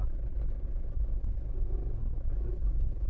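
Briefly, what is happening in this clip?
Steady, loud low rumble of a car's cabin from the engine and road while the car creeps along slowly, with people's low voices inside.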